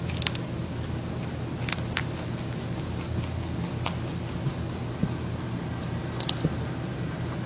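Mini Rex rabbit nibbling a treat held in fingers: a handful of short, crisp crunches scattered over a steady low hum.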